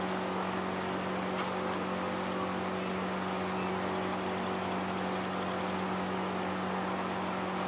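A steady mechanical hum with a strong low tone and a few higher ones, holding an even level, with a few faint light clicks over it.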